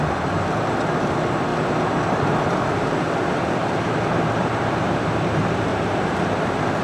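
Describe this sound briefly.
Steady road and engine noise of a car driving on a paved highway, heard inside the cabin.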